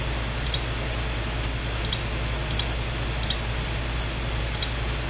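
Computer mouse clicking, about five faint, separate clicks a second or so apart, over a steady low hum.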